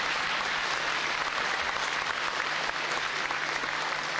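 Audience applauding steadily, a dense even clapping throughout.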